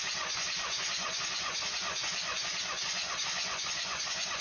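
Starter motor cranking a Volkswagen Transporter T5's 1.9-litre AXB four-cylinder turbodiesel without it firing, for a compression test on the first cylinder. The cranking is steady and rhythmic, about five to six compression beats a second.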